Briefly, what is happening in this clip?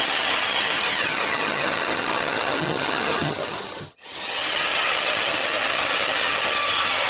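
Bosch GTS 10 XC table saw running with its blade cutting wood.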